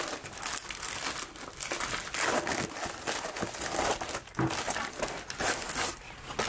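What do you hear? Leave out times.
Plastic bubble mailer being opened and crinkled by hand: a continuous run of rustling and crackling plastic.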